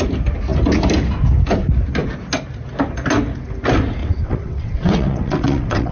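Irregular metallic clicks and knocks from the rear door latch of an enclosed cargo trailer being worked by hand.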